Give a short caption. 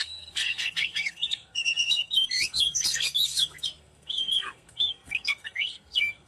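Male oriental magpie-robin singing without a break: a fast, varied run of short whistled notes and slurs, with a few short harsh notes mixed in.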